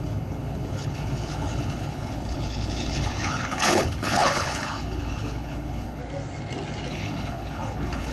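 A battery-powered Thomas & Friends toy engine running on plastic track, its small electric motor giving a steady low hum. About four seconds in comes a single sharp, loud clack, followed by a softer rattling hiss.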